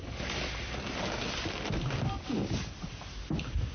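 A few soft knocks and rustles, about two seconds in and again near the end, over a faint steady hiss: someone moving about and shifting their weight on a floor.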